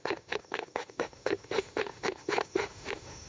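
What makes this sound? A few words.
knife chopping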